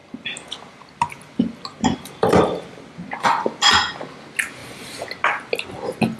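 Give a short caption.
Close-up chewing and mouth sounds of people eating soft Indian sweets and spoonfuls of a milky dessert, heard as many short, irregular smacks and clicks.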